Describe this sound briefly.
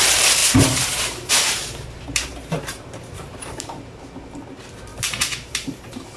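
Clear plastic packaging bag rustling as it is handled.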